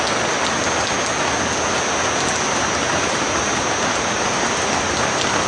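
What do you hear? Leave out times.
Steady heavy rain: an even hiss with many sharp drop ticks, and a thin steady high-pitched tone running through it.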